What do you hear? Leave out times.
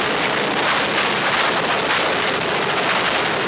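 Ilyushin Il-14T's left Shvetsov ASh-82T fourteen-cylinder radial piston engine running steadily at a constant setting, with propeller wash buffeting the microphone.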